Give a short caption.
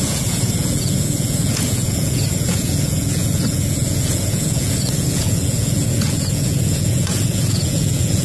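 Steady chorus of crickets and other night insects, a high-pitched trill over a low rumble.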